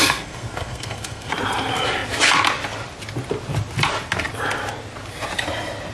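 Flat-head screwdriver prying and scraping at the plastic retaining clips of a Jeep JL grill insert, with sharp plastic clicks and knocks, the loudest about two and a half seconds in.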